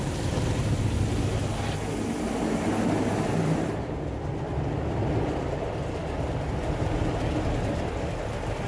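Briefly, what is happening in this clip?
Tunnel car wash heard from inside a van's cab.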